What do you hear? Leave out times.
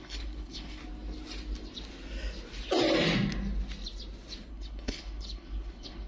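Plum-headed parakeet nibbling food held in its foot: many faint, short clicks of beak on food.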